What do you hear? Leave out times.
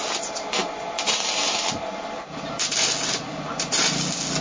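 Stick arc welder crackling and sputtering in several short bursts as the corners of a steel angle-iron frame are tack-welded.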